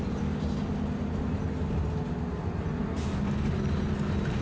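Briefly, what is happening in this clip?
City bus running steadily, heard from inside the passenger cabin.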